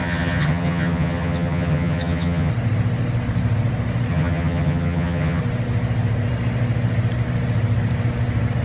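Steady low machine hum, like an engine idling, with a brief rustle near the start and a few faint clicks later on.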